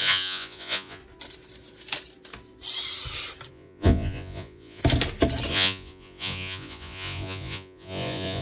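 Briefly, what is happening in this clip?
Hands handling a small plastic sound bar and its cable on a tabletop: patches of rustling and rubbing.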